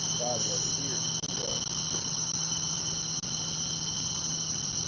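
Steady chorus of crickets and other night insects trilling, several high pitches held at once and unbroken throughout.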